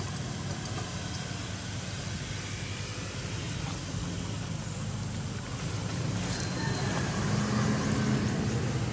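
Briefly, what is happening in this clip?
A motor vehicle engine running at a steady idle, a continuous low rumble, with a few faint clicks and higher sounds over it.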